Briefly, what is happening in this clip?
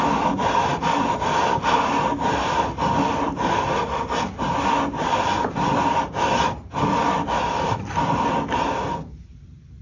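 Scope-ring lapping bar coated in lapping compound, worked back and forth through the rifle's scope rings: a rapid, even run of gritty metal-on-metal scraping strokes.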